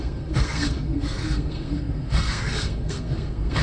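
Copic W2 warm gray alcohol marker stroking across toned gray drawing paper: about five short, faint scratchy strokes as it lays down a light transition tone.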